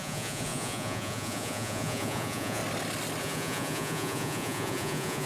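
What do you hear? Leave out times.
KAI CC 206 diesel locomotive hauling a passenger train past at speed.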